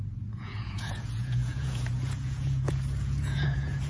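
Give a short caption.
Clothing rustling and soft handling noises as a crossbow is shouldered and aimed from a prone position, over a steady low hum.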